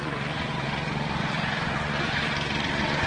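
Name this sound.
engine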